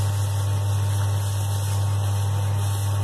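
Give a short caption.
Steady low machine-like hum with a constant hiss over it. The hiss fits the gravy simmering in the wok.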